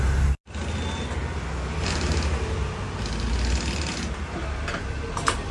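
TYPICAL industrial sewing machine stitching a vinyl scooter seat cover in two short runs, with a few sharp clicks near the end, over a steady low hum.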